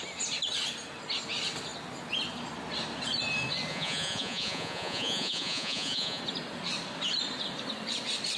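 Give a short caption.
Small birds chirping and calling over and over, a busy stream of short tweets with many sharp clicks mixed in.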